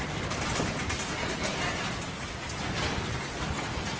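Steady low rumble with irregular rattling and clatter throughout, as a building and its fittings shake in a strong earthquake.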